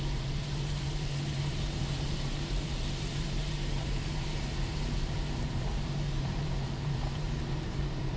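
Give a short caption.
Steady low drone of a car driving on a wet road, heard from inside the cabin, with the engine's even hum underneath.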